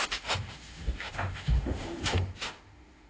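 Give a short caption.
Irregular clicks, knocks and rustling close to the microphone.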